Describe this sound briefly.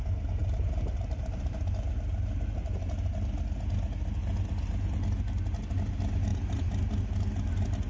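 Engine of a big-block Chevy V8 Jeep JK running with a steady deep rumble at low revs.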